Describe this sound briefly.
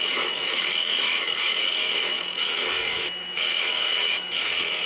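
Wood lathe running, with a low hum and a steady high whine from the machine, while a thin wooden stem spinning on it is worked by hand: a hiss of abrasion on the wood that stops and starts in many short breaks.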